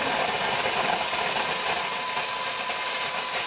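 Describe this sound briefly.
Homemade gas-fired turbocharger jet engine running: a loud, steady rushing roar of combustion with a steady whine from the spinning turbocharger.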